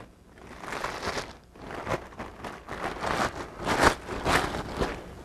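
Car parts being handled on a workbench: irregular rustling and crinkling of plastic packaging, with a few light knocks as metal parts are set down and picked up.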